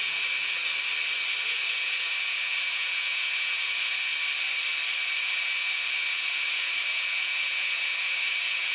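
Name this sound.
milling machine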